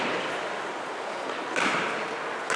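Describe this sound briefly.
Basketball bouncing on a hardwood gym floor, echoing in the hall.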